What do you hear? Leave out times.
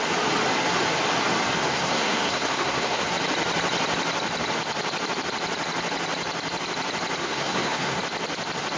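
Mazda B3000's 3.0-litre V6 idling in gear under load with a skipping misfire, while plug wires are shorted out one cylinder at a time. The lean-running miss is one the mechanic later thinks comes from plug wires put on out of firing order.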